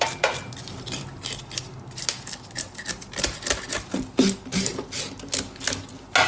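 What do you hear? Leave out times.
A knife scraping the scales off a whole hilsa fish in a stainless-steel sink: quick, uneven rasping strokes in bursts.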